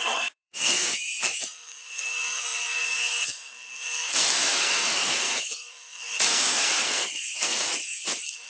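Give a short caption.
Wet tile saw's diamond blade cutting a row of short parallel relief cuts into a large-format tile.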